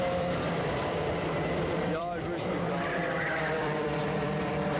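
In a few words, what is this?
kart engine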